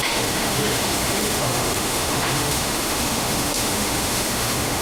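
Food sizzling steadily on a teppanyaki iron griddle, with a few sharp clicks, the loudest just after the start.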